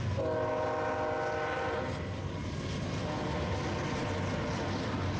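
Freight train horn sounding one long blast from about half a second in until about two seconds in, over the rumble of passing BNSF diesel locomotives. After the horn stops, the wheels clatter as double-stack container cars roll past.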